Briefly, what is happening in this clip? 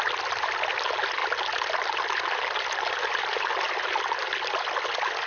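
Steady sound of running water, like a flowing stream trickling without a break.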